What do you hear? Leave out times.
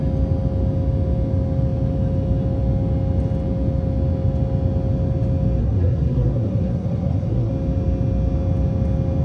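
Cabin noise of an Embraer E190 airliner in flight, heard from a seat beside the wing: a steady, loud rush of airflow and engine noise from its General Electric CF34-10E turbofans, with a steady hum tone running through it.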